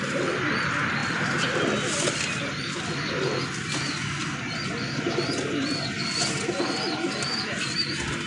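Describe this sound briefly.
Domestic pigeons cooing faintly.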